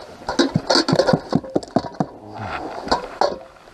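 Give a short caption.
Freshly landed whitefish being unhooked in a rubber-mesh landing net: a run of irregular knocks, taps and rattles from the net's metal frame.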